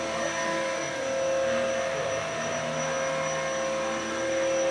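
Radio-controlled model helicopter in flight: its motor and rotors give a steady whir with a high whine held at a constant pitch.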